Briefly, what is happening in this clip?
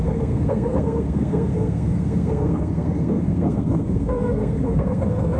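Motorcycle engine running under way, with a steady rushing noise.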